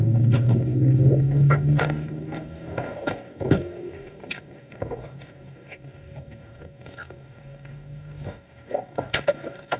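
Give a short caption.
A man chewing a mouthful of pizza with his mouth closed.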